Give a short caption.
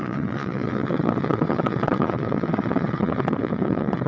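Wind buffeting the microphone at an open car window over the noise of the moving car, thick with gusty knocks.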